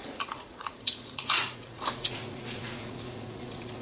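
Boiled crawfish and crab shells being peeled and cracked by hand, with chewing: a few short crackles and wet squishes in the first two seconds. A low steady hum starts about a second in.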